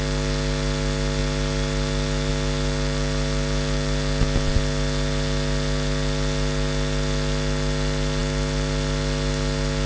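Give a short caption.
Steady electrical mains hum, a low buzz with its overtones, from the stage's PA system.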